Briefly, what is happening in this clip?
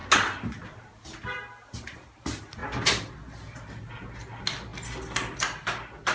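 Passenger elevator's sliding doors closing.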